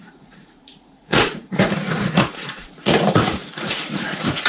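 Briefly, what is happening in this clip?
A cardboard shipping box being opened by hand.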